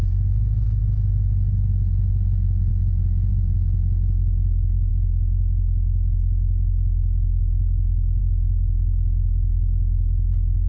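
Vehicle engine idling and creeping forward in stop-and-go traffic, a steady low rumble.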